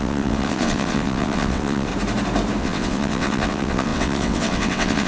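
Quick, repeated scratchy strokes of a small paintbrush dabbing dark paint onto canvas, starting about half a second in, over a steady low electrical hum.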